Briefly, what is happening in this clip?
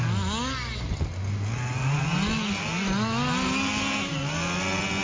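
Small two-stroke petrol engine of an FG Marder RC buggy (25cc), revving up and dropping back again and again as the buggy is driven round the track.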